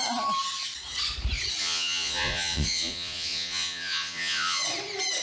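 Parrots squawking and chattering, many calls overlapping. Two dull low thumps come about one and a half and two and a half seconds in.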